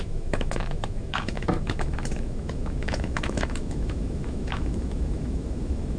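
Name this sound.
clicks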